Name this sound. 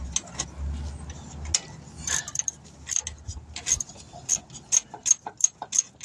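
ratchet wrench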